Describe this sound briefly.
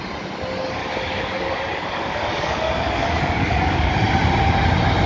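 Boeing 777's twin turbofan engines spooling up for takeoff.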